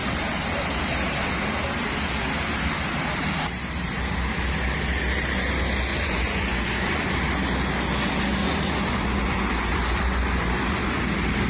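Road traffic: buses and cars passing with steady tyre and engine noise. About four seconds in the sound changes abruptly and a deeper engine rumble from a nearby bus grows louder.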